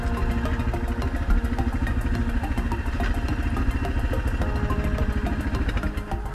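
Dual-sport motorcycle engine running at low speed with a rapid, even putting as the bike rolls slowly along, easing off slightly near the end.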